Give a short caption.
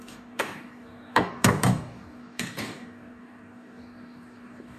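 ESAB MIG welder welding a replacement quarter panel onto a car body.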